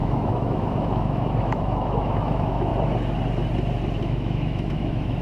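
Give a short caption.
Ride-on miniature railway train running steadily along its track, heard from one of the passenger cars: the continuous running noise of the locomotive and the wheels on the rails.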